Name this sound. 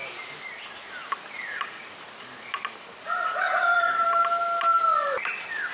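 rooster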